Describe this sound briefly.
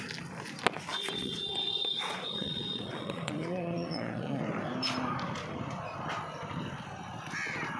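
Outdoor lane ambience with crows cawing and other birds calling at intervals, with voices heard now and then.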